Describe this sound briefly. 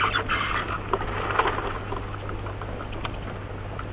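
A flock of bramblings and great tits at a wooden seed feeder.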